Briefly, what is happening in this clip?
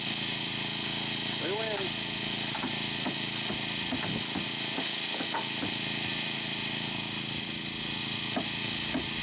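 Portable gasoline hydraulic power unit running steadily while it drives a hydraulic rescue ram rolling a car's dash.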